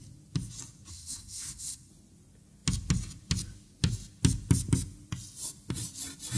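Chalk writing on a blackboard: a quick run of short taps and scratching strokes, with a brief lull about two seconds in.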